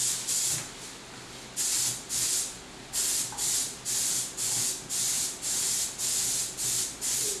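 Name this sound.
spray gun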